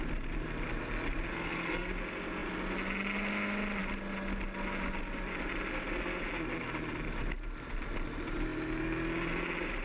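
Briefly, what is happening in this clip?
Kawasaki ZX-10R's inline-four engine running at speed on track, under heavy wind rush on the onboard microphone. Its pitch holds steady for long stretches.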